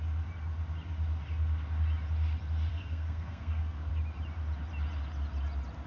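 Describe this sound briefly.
Low, steady rumble of distant EMD SD60M diesel locomotives hauling a freight train, with faint bird chirps throughout.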